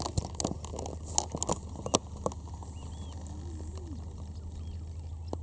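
A quick run of crunching clicks and knocks over the first two and a half seconds, then a few faint bird calls over a low steady hum.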